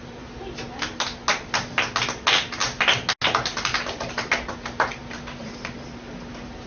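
A small group of children clapping: an irregular patter of claps that starts about half a second in, is thickest for a couple of seconds, then thins out and stops about five and a half seconds in, over a steady low hum.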